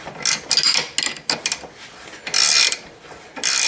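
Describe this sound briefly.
Threading die turned by hand on a transmission drain plug, re-cutting its threads.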